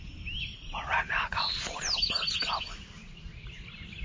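Wild turkey gobbler gobbling, a short rattling call about a second in. Songbirds chirp around it, one with a falling note that runs into a quick string of about six high repeated notes.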